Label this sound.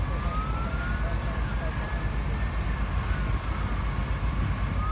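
siren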